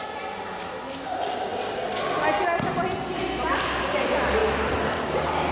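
Many children's voices echoing in a large hall, with occasional thuds of a futsal ball on the hard court floor.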